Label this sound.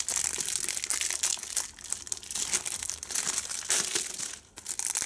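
plastic wrap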